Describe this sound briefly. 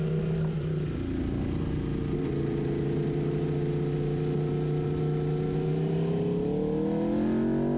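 Superbike engine running at speed, its pitch climbing under acceleration and dropping back between gear changes, over a steady rush of wind and road noise.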